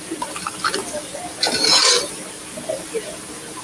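Small clicks and knocks of a metal ladle working in a steel pot of soup as it is served into cups, with one louder, brief scrape about one and a half seconds in.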